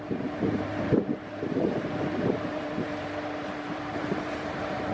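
Engines of the crew transfer catamaran Marineco Thunderbird running with a steady hum as it passes close by, with wind buffeting the microphone in irregular low thumps.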